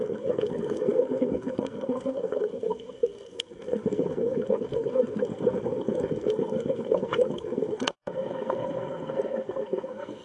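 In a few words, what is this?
water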